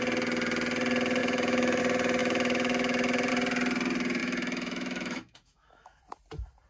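Narrowboat's electric fresh-water pump running on and on with a steady hum, never building pressure: the pump is faulty. It cuts off suddenly about five seconds in, and a few faint knocks follow.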